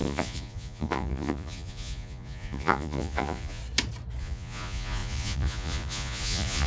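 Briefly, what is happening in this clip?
Cardboard box and foam packing inserts rubbing and scraping, with scattered knocks, as speakers are pulled out of the box.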